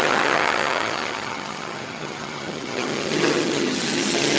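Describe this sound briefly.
Rough-sea surf breaking on a sandy beach.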